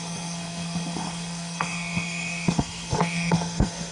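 Computer keyboard and mouse clicks: a few short, sharp taps starting about two seconds in and coming closer together near the end, over a steady low electrical hum.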